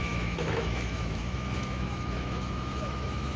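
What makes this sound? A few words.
car engine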